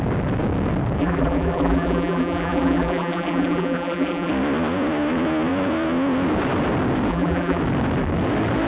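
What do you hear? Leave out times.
Motocross bike engine heard up close from the bike itself, running hard and very loud throughout. Its pitch rises and falls repeatedly as the rider opens and closes the throttle through the course.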